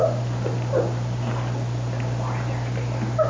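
Four-week-old puppies giving a few short, high squeaks and whimpers while feeding from a bowl, over a steady low hum.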